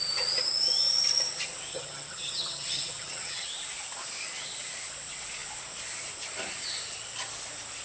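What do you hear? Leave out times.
Insects trilling steadily on one high, even pitch, with scattered light clicks and knocks.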